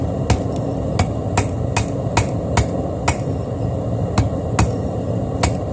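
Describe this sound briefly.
Light taps of a wide, flat blacksmith's hammer on an orange-hot steel billet lying on an anvil, setting the forge weld of a layered damascus billet.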